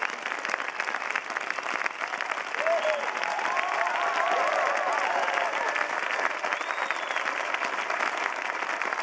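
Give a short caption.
Audience applauding steadily throughout.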